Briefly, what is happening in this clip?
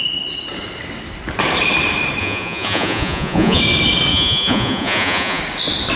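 Badminton doubles rally.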